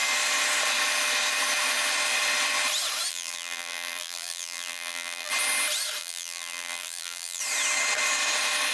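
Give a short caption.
Ryobi JM83K corded biscuit joiner running with a steady high whine, its blade plunged again and again into the edges of 3/4-inch red oak boards to cut biscuit slots.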